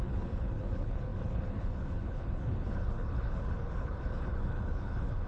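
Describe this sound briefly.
Volvo semi-truck driving at a steady speed: a constant low rumble of engine and road noise, with a faint steady whine above it.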